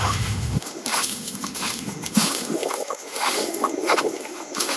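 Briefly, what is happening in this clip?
Raw chicken wings being squeezed and rubbed by hand in an oily seasoning of chopped garlic, ginger and paprika: irregular wet squelches and sticky smacks of meat on a wooden board.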